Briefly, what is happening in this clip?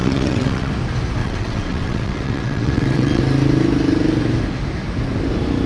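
Diesel locomotive engine running with a steady low drone as it pulls a train slowly toward the crossing, mixed with motorcycle engines at the crossing.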